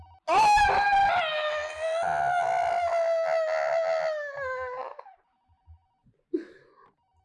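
A telephone ringing faintly, with a long high-pitched yell of about five seconds over it that sinks a little in pitch before cutting off. The ringing goes on faintly after the yell.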